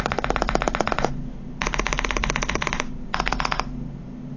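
Typing on a Wuque Studio Promise87 mechanical keyboard with factory-lubed WS Aurora Clear switches, PC plate, PORON foams and PBT keycaps: rapid keystrokes in three quick bursts with short pauses between, a sound described as bubbly.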